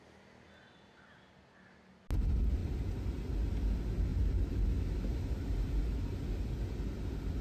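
A quiet stretch with a faint steady hum. About two seconds in, a loud, steady, low rumble of car and traffic noise, heard from inside a car in traffic, starts suddenly. It cuts off abruptly just before the end.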